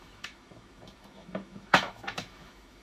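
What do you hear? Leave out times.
A few light knocks and clicks from a small plastic travel iron and its cord being picked up and handled.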